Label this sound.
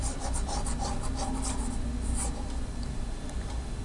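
stylus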